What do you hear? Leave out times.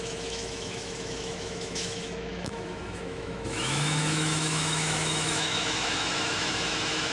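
Touchless washbasin unit in a Long Island Rail Road M7 train lavatory.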